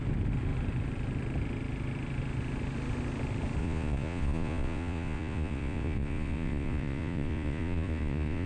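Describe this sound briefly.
Quad bike (ATV) engine running steadily as it is ridden across sand, with a low rumble beneath its hum.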